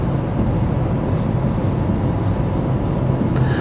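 Marker pen writing on a whiteboard: short, faint strokes as small circles are drawn, a few between one and two seconds in and again near the end, over a low steady room hum.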